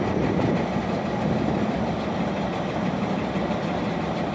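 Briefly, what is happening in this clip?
Diesel locomotive engine idling steadily.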